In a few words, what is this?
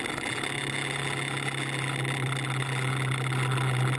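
motorcycle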